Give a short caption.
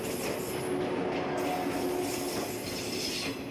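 Yellow electric multiple-unit train, Okayama depot set A02, rolling past slowly on curved track, its wheels clicking over rail joints and points.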